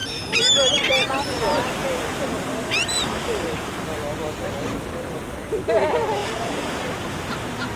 Progresso - Mexique
Ambiance plage